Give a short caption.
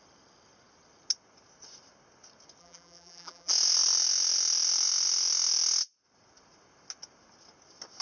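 Plastic switch and handling clicks on a stun gun flashlight.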